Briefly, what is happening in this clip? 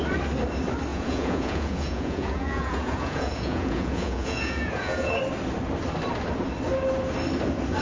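Former Toronto streetcar running on its track, heard from inside the car as a steady rumble of wheels and running gear.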